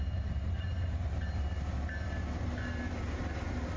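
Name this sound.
freight train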